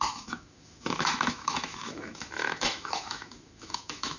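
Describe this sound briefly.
Cardboard packaging insert handled while a small toy figure is worked loose from it.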